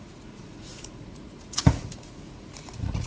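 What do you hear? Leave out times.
Paper crafting at a desk: faint rustles and small ticks as cardstock strips fitted with foam adhesive dots are handled and pressed together.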